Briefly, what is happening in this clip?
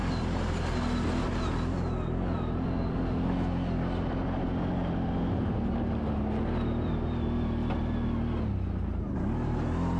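CFMoto CF 1000's V-twin engine running steadily under way on a trail.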